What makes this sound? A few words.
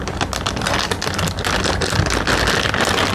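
plastic bag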